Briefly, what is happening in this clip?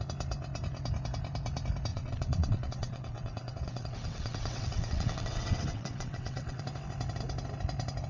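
Paramotor engine idling with an even pulsing beat.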